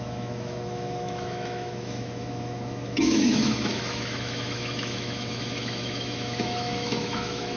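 Flushometer valve on an American Standard Washbrook urinal flushing. A sudden rush of water comes about three seconds in, loudest at first and easing off within a second, then water keeps running down the bowl.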